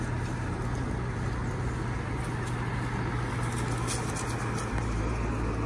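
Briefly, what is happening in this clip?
Road traffic.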